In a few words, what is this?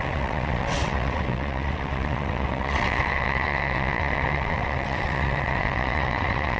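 truck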